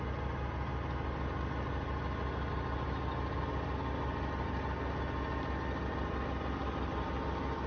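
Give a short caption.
Fendt 314 Vario tractor engine running steadily under load while it works the field with a front-mounted power harrow and a planter.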